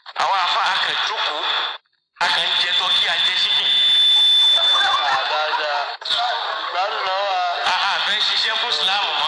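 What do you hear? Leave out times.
A person's voice speaking loudly and continuously, with short pauses. It sounds thin, with little bass.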